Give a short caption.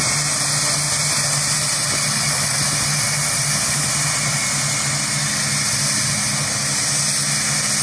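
Self-propelled forage harvester running steadily while picking up and chopping grass, a continuous drone of engine and machinery with a tractor working alongside.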